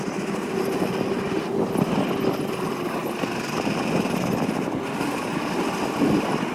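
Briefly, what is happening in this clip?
Heavy diesel engines of dump trucks and a bulldozer running under load, their pitch rising and falling as they rev.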